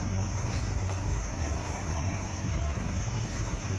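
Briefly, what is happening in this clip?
Steady outdoor background of wind on an action camera's microphone and a low rumble of distant traffic, with a steady high hiss and a few faint, irregular footstep taps.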